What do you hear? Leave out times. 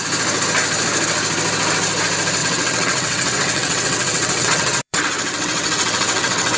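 Single-cylinder Yanmar TF85R diesel engine running steadily under test, driving a 500-litre concrete mixer drum, with a rapid knocking clatter.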